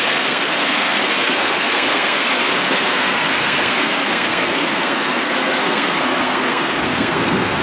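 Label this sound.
canal water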